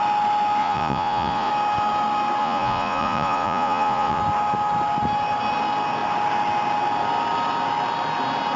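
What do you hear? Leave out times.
Electric band sawmill (AVG LP-60, 11 kW electric drive) running with its band blade sawing lengthwise through a log: a steady, even whine over a constant hiss.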